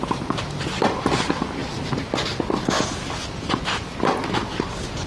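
Tennis rally on a clay court: a string of sharp knocks, several a second, from rackets striking the ball and the ball bouncing, mixed with players' shoes scuffing on the clay.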